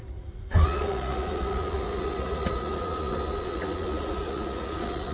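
HWH hydraulic slide-room pump motor switching on with a sharp start about half a second in, then running with a steady whine as the ram draws the slide room in.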